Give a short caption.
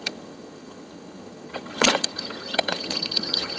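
Handling of a baitcasting rod and reel. A couple of faint ticks.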